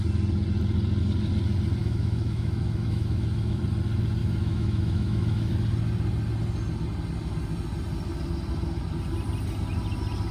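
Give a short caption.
Two diesel locomotives at the head of a gravel train rumble closer while approaching.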